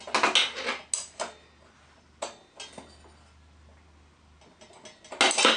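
Metal spanners clinking and rattling against a table saw's blade flange nut and bolt head as the blade bolt is tightened. The clicks come in a cluster about half a second in, a few single clinks after that, and a louder cluster near the end with a short metallic ring.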